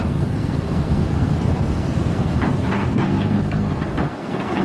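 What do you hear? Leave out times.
Matador ME210LC-1 excavator's diesel engine running steadily under load while its bucket digs and scrapes soil, with occasional knocks.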